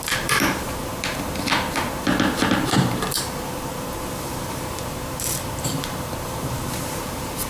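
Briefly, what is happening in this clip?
Small clicks and taps of a precision Phillips screwdriver and tiny screws against the phone's metal frame and shields as the screws over the volume-key connector cover are removed.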